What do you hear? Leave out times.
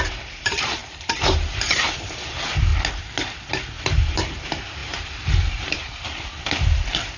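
Metal spatula scraping and knocking against a metal kadai as boiled potatoes and peas are stirred and cut up in frying masala, with a low sizzle underneath.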